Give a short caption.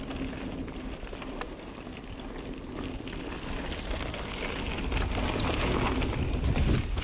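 Mountain bike riding down a rooty singletrack: tyres rolling over dirt and roots and the bike and chain rattling, with wind noise on the microphone.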